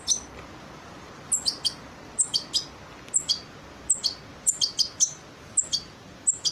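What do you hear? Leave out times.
Two-week-old European goldfinch fledgling giving food-begging calls while it is hand-fed: a rapid run of short, high, downward-sliding chirps, coming singly and in quick clusters of two or three.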